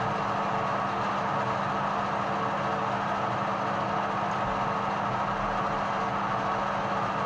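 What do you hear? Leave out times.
Edgwick metal lathe running steadily, its motor and gearing giving a constant hum.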